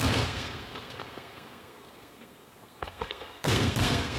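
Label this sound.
fireworks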